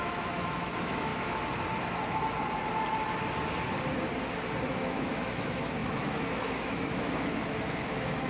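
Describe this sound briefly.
Indoor swimming pool ambience: swimmers' strokes keep up a steady wash of splashing water in an echoing hall, with faint wavering tones underneath.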